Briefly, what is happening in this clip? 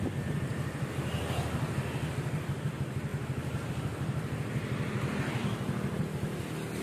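A steady, low engine rumble with fast, even pulsing, from an engine running nearby.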